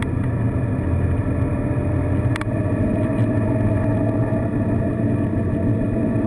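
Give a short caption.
Touring motorcycle engine running steadily at road speed, heard from the saddle with wind rushing past the fairing.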